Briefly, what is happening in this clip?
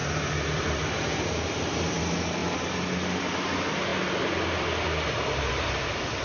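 Diesel multiple unit passing close by and pulling away, its engine running with a high whine that wavers in pitch.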